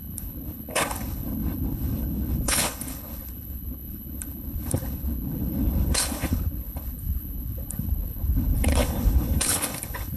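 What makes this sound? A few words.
air pistol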